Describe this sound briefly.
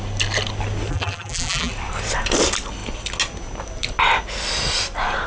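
Close-miked eating of instant noodles: slurping mouthfuls off a fork and chewing, with many short, sharp wet mouth clicks.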